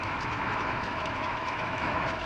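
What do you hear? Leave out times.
Steady running noise of a moving vehicle with a constant whine.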